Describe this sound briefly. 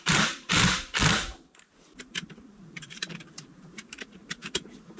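Head bolts on a Honda TRX125 engine being tightened.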